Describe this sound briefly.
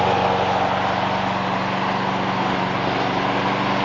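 Toro Super Recycler mower's 7¼ horsepower Briggs & Stratton engine running steadily as the mower self-propels along.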